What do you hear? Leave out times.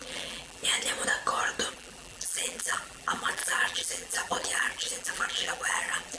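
A woman whispering in Italian, in short phrases with brief pauses between them.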